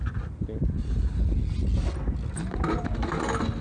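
Handling noise from a camera carried at a BMX bike's handlebar: a steady low rumble with scattered small clicks and knocks. Faint voices come in about three seconds in.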